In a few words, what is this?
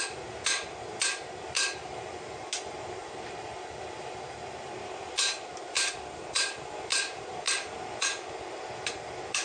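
hammer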